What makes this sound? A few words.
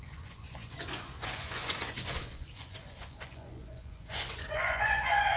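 rooster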